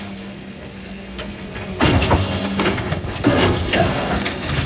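Hyundai excavator's diesel engine running with a steady hum. From about one and a half seconds in, a louder stretch of crunching and crashing lasts a few seconds as the bucket breaks reinforced concrete walls.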